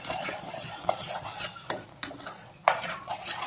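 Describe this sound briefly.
Steel spoon stirring and scraping a thick masala paste around a steel kadhai, with metal clinks against the pan.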